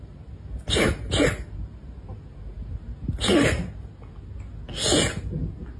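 A cat sneezing five times in short sharp bursts, a quick pair about half a second in and then three more spaced about a second and a half apart.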